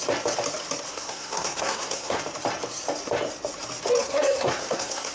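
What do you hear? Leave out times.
Wire whisk beating thickening custard fast in a stainless steel bowl: a rapid, continuous run of scraping and clicking as the wires hit the metal. The fast beating keeps the thickening custard from scorching on the bottom and forming lumps.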